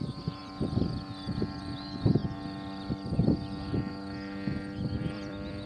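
A light propeller aircraft's engine droning steadily at an even pitch, overlaid by irregular low rumbling gusts of wind on the microphone, the loudest of them about two and three and a half seconds in.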